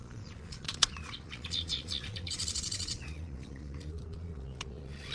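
Birds calling: scattered chirps and sharp clicks, with a buzzy rattle about halfway through and a faint low held note, over a steady low rumble.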